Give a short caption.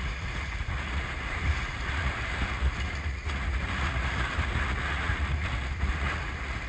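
Wind buffeting the microphone with a gusty low rumble, over a steady hiss of water rushing past the hull of a Farr 30 racing yacht heeled under sail.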